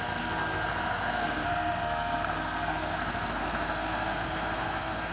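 Engine of an aquatic weed-cutting boat running steadily while its front cutter lifts weed, with a few steady higher tones over the engine note.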